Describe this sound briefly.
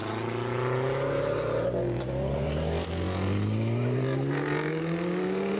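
Performance cars accelerating hard away one after another. Each engine's pitch climbs in rising sweeps through the gears, drops at the shifts and climbs again, several times over.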